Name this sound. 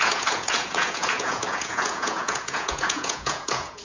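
applause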